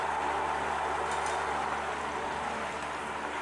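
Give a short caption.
Coconut oil and ajwain decoction boiling hard in a stainless steel pan on a gas burner, a steady bubbling sizzle. It is the water of the decoction still cooking out of the oil, a sign that the medicated oil has not yet reached its finished wax-like stage.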